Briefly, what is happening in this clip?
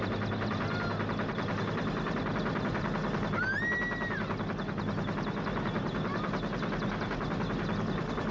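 Helicopter rotor chopping in a rapid, even thud, steady throughout.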